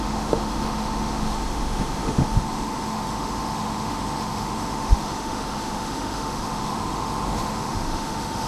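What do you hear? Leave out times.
Steady electrical hum with a couple of fixed tones from running bench equipment, with a few faint clicks.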